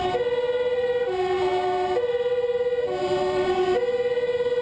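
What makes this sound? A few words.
siren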